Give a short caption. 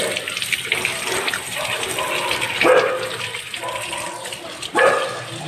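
Tap water running steadily into a stainless-steel sink and splashing over hands rinsing a radish and its leaves. Over it come five short, loud cries.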